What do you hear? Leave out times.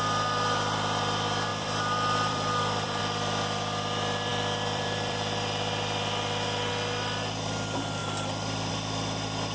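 Kubota BX23S sub-compact tractor's three-cylinder diesel engine running steadily while the backhoe hydraulics work the boom and thumb.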